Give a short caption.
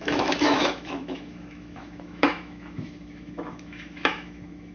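Plastic medical supplies handled on a tabletop.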